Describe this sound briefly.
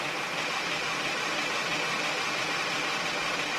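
Electric motors and gearbox of a pink Barbie Corvette Power Wheels ride-on toy car whining steadily as its plastic rear wheels spin on asphalt in a held burnout.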